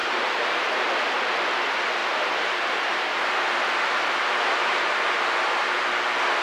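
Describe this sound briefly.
CB radio receiver hissing with steady band static on an open channel.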